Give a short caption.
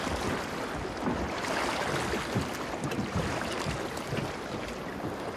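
Sea ambience at night: a steady wash of water and wind, with soft low knocks of water lapping.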